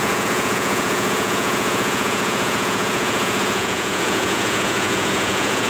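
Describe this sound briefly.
Multi-head computerized embroidery machine (Liberty) running steadily, its needle heads stitching, a continuous mechanical running noise.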